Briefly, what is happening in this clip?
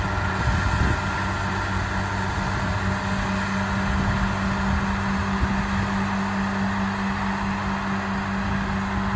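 Broussard 223 double-row wholestalk sugarcane harvester running steadily as it cuts cane.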